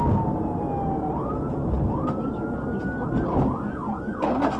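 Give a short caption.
Police cruiser siren.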